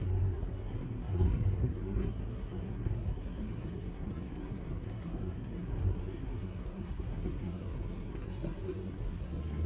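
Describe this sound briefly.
Wind rumbling on an action camera's microphone and tyre noise from a bicycle riding on a paved street, with a steady low hum underneath.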